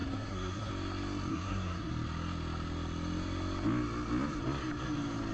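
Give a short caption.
Husqvarna dirt bike engine running under load on a trail ride, its pitch rising and falling again and again as the throttle is worked.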